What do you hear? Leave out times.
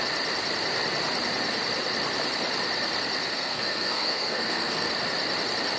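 Steady chorus of insects: a fast, even, high-pitched pulsing over a constant hiss.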